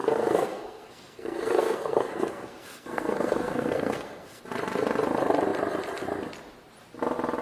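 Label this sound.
bassoon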